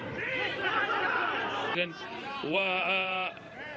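Speech only: overlapping voices, then a man's voice holding a long drawn-out "wa" sound for under a second around the middle.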